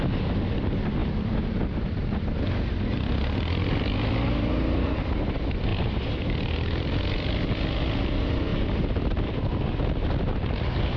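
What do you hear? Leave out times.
Motorcycle engine running under way, with heavy wind noise on the microphone.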